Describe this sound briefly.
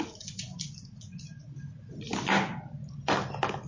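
Handling of an unboxed neckband earphone and its cardboard packaging tray: scattered sharp clicks and knocks with rustling.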